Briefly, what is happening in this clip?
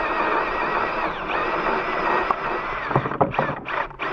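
Power drill spinning a hand winch, reeling in cable to pull a heavy log up ramps onto a sawmill.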